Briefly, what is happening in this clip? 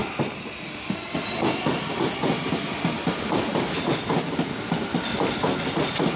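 Electric commuter train passing close by, its wheels clattering over rail joints in a quick, even rhythm.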